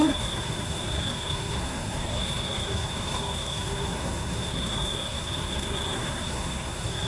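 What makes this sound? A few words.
insect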